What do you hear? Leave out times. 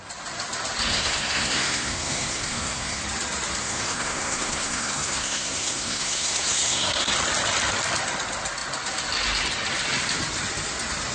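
LEGO 12-volt model trains running on their track: a steady mechanical rattle and whir of motors, gears and wheels, with a few sharp clicks.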